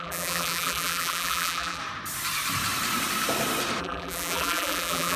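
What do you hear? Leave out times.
Wagner ProSpray 24 airless paint sprayer spraying acrylic paint through its spray gun.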